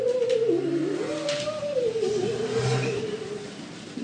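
A man humming a slow, wandering tune that rises and falls, fading out shortly before the end.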